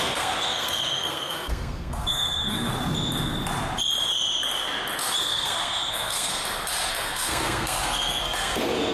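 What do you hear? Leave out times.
Table tennis balls clicking off bats and the table in quick, irregular short pings, over a steady background of voices.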